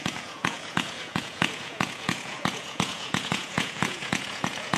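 Fireworks display: a fast, fairly even run of sharp bangs, about three a second, as small aerial shells burst one after another.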